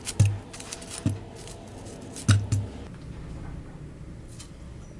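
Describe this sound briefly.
Knife slicing a star fruit over a pot of water.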